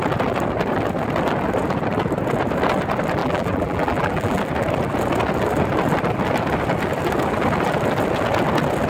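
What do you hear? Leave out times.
Steady road and wind noise from a car cruising at highway speed, heard from inside the car: an even rushing with no distinct engine note or knocks.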